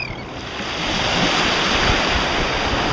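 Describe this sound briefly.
Small waves washing in shallow surf, with wind buffeting the microphone.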